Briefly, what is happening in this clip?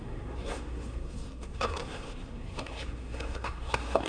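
A small cardboard product box being handled and opened: light rustling, scraping and clicks as the flap is opened and the inner tray slides out of its sleeve.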